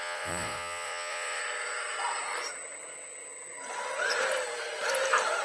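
Hydraulic pump of a 1:14 RC model excavator whining as it runs the boom and swing, dropping back for about a second midway, then louder with its pitch wavering as the loaded bucket is slewed.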